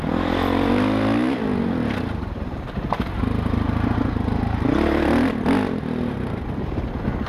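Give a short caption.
Dirt bike engine pulling along a rough trail, its pitch rising and falling as the throttle opens and closes, with clatter and a few sharp knocks as the bike goes over bumps.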